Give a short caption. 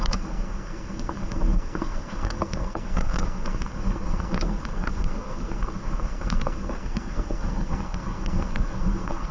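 Bicycle rolling over a rough surface: irregular clicks and rattles over a steady low rumble.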